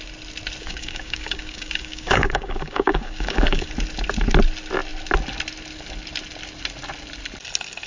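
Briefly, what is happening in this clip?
Muffled underwater sound picked up through a camera housing on a speargun.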